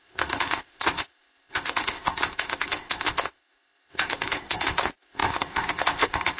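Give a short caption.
Computer keyboard typing.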